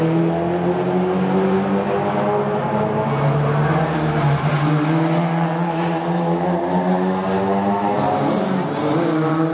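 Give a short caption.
Engines of small four-cylinder touring race cars (Toyota Vios and Honda Jazz) running hard one after another through a corner, each engine note rising as the car accelerates out.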